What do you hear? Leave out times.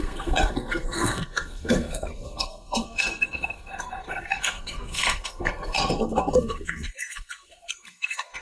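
Eating sounds: rice and curry squished and mixed by hand on steel plates, with chewing, lip smacks and many small clicks.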